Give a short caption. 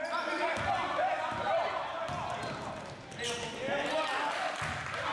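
Basketball game sounds in a large gym: a ball bouncing on the court under a steady mix of indistinct voices shouting and talking.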